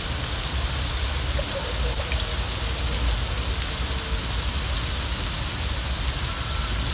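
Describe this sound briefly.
Freezing rain pattering steadily on ice-glazed ground and cars, a constant hiss, with a low rumble underneath.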